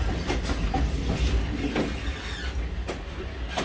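Train wheels rolling on the rails: a steady low rumble with irregular sharp clicks from rail joints, and clicks near the end as the car passes over a track switch.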